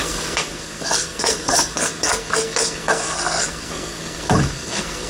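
A spoon scraping and clicking against a mixing bowl in a quick run of short strokes, as flour is scooped out. A single heavier knock follows about four and a half seconds in.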